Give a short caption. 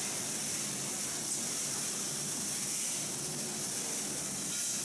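Steady, loud din of an electric-scooter assembly workshop: industrial ventilation fans and the line running together, with a constant hiss over it.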